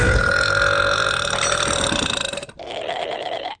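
A long, loud belch held at one steady pitch for about two and a half seconds, then fading and cut off abruptly.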